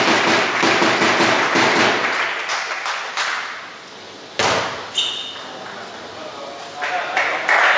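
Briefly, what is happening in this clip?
Table tennis ball clicks sharply off bat and table a few times in a large hall.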